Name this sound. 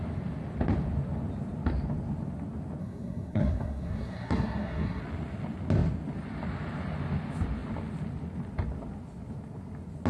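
fireworks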